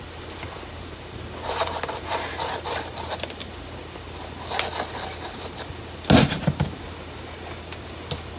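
Hands working with a plastic glue bottle and stiff Peltex and fabric pieces on a cutting mat, making faint rustling and light scraping. About six seconds in there is one sharp knock, followed by a couple of lighter taps, as the plastic glue bottle is set down on the mat.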